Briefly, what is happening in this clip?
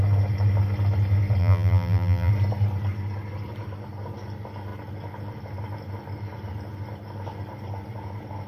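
LG dishwasher motor humming steadily, a low mains-frequency buzz, while the machine is stuck on an E1 error with the motor running hot.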